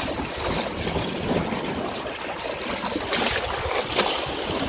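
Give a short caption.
Running water, a continuous rush with uneven swells and small splashes.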